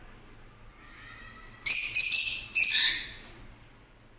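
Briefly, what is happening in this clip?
Lutino peach-faced lovebirds giving two bursts of rapid, high-pitched chattering calls.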